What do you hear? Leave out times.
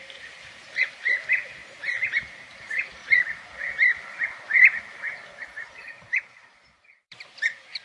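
European bee-eaters calling: a dense stream of short, rolling, liquid 'prruip' calls from several birds, overlapping at times.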